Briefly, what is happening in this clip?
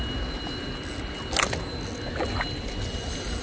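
A boat's engine running low and steady.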